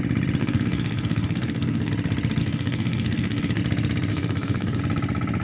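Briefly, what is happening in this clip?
Hand tractor's engine running steadily with a fast, even beat while it tills a flooded rice paddy.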